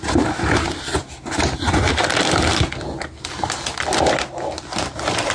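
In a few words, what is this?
plastic bag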